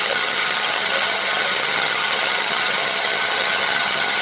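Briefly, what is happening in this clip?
Four-cylinder car engine idling steadily with the air conditioning running, with several steady high tones over the engine noise.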